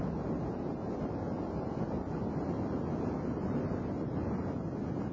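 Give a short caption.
Wind buffeting the microphone: a loud, steady rumbling noise with no engine or propeller tone standing out.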